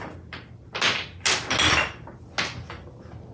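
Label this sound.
toy blocks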